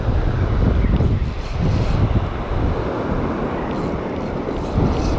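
Wind buffeting the microphone over the wash of breaking surf.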